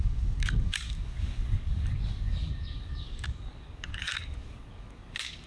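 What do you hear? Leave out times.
A Sig P365 CO2 BB air pistol being worked to clear a jam.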